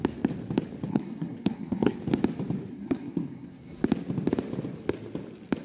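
A fireworks display: many sharp pops and crackles in a quick, irregular string, several a second.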